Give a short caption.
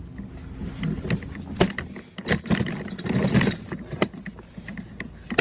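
Metal hand tools and car parts being handled.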